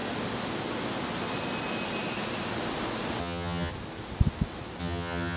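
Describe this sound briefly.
Outdoor woodland ambience.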